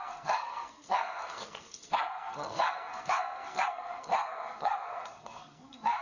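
A small dog barking over and over, about a dozen sharp, high barks in quick succession. The barking is aimed at its owner, who has just told the dogs the treats are all gone.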